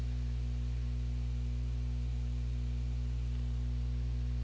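Steady low electrical hum with a faint hiss behind it, even throughout.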